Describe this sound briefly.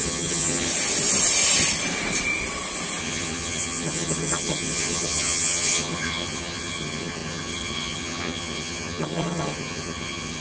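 Electric-hauled freight train rolling past close by: the locomotive goes by.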